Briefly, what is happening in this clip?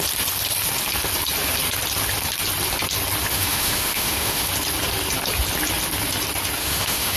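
Fish pieces frying in shallow oil in a steel pan, sizzling with many small crackling pops. The sizzle slowly dies down with the flame turned off and the fish done.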